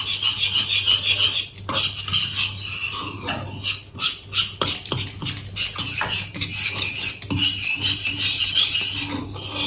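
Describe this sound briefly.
Wire hand whisk beating strained yogurt into warm thickened milk in a non-stick kadai.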